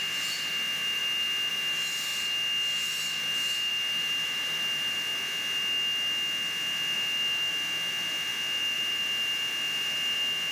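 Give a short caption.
Multi-blade rip saw for cutting pallet boards running with a steady high whine.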